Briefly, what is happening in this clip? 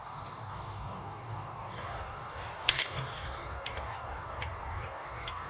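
Small birds chirping and singing in the background.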